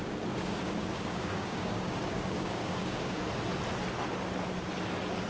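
Motorboat running fast past, its hull spray and wake rushing steadily, with a low steady engine hum underneath.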